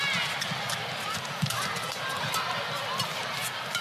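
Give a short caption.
Badminton rally: sharp racket strikes on the shuttlecock and quick footfalls, with court shoes squeaking on the mat, over a low murmur of the arena crowd.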